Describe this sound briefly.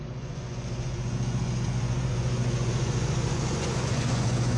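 Husqvarna zero-turn riding mower's engine running under load while it mows through dry leaves.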